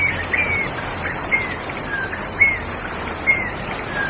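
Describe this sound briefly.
A bird chirping.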